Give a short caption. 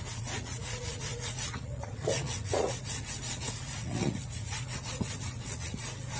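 A large kitchen knife being sharpened with repeated scraping strokes of the wet blade across a stone, with a few knocks in between.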